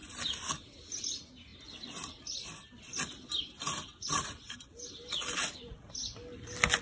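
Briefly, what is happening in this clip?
Pointed steel trowel digging and scraping loose garden soil in many short, irregular strokes, scooping out the excess earth.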